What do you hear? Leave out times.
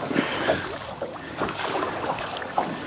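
Sea water lapping against the hull of a small boat, with wind on the microphone and a few faint knocks.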